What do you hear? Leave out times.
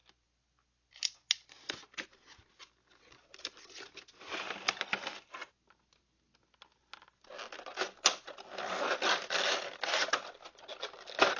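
Hands unpacking a boxed figure: the cardboard box is handled and opened, and the clear plastic blister tray and film crinkle, rustle and click as they are pulled apart and peeled.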